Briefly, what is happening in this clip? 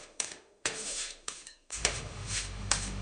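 Two metal spatulas chopping and scraping a cream and mustard mix on a stainless-steel rolled-ice-cream cold plate: repeated sharp taps of the blades on the plate with scraping between them.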